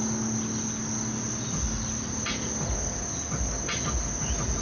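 Insects trilling in the background in one steady, unbroken high tone. A few sharp clicks come in from about halfway through.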